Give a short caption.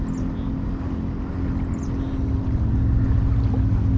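Steady low engine drone at a constant pitch, running without change, with faint wind rumble on the microphone.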